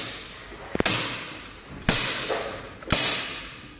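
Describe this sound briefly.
Slide hammer pulling the rotor out of a Tesla Model S rear drive motor.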